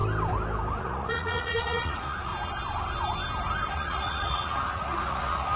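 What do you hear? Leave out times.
Emergency vehicle sirens.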